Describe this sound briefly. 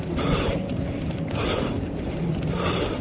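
Muffled running noise picked up by a head-mounted GoPro Hero 2 in its housing.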